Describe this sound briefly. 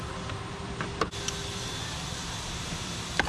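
Socket and extension working the fuel filter housing cap of a Cummins diesel: scattered metal clicks and knocks.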